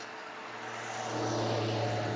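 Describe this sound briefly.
Volvo EC210D excavator's diesel engine running, with a steady whine over it. Other vehicles pass now and then.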